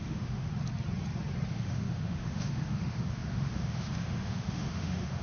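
Steady low outdoor rumble, like background traffic noise, with a few faint short high clicks scattered through it.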